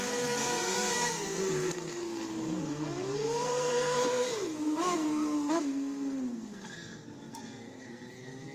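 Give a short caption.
Motorcycle engines revving hard and accelerating away, the pitch climbing, dropping and climbing again through gear changes.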